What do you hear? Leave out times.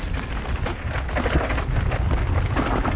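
Wind buffeting a helmet-mounted camera's microphone as a mountain bike descends a dry dirt singletrack, with steady rumble and many rapid clicks and knocks from the tyres and rattling bike on the rough trail.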